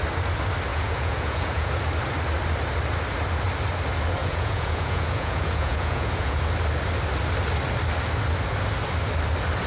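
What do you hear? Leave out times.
Shallow river rushing steadily over rocks, an even noise with a heavy low rumble underneath.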